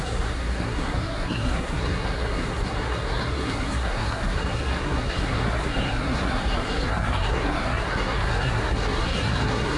In the vicinity of the railway crossing, The train passes by, Binaural recordings, Sony PCM D100+ Soundman OKM II
Miaoli County, Houlong Township, 舊後汶公路118-2號, 19 September 2017, ~16:00